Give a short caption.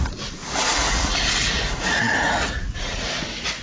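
A man breathing hard with effort while working under a car's dashboard, with several loud, noisy exhales at irregular intervals.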